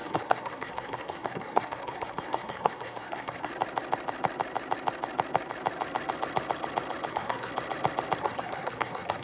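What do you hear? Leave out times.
Bernina 590 sewing machine stitching free-motion embroidery, the needle running at a fast, even rate of rapid clicks.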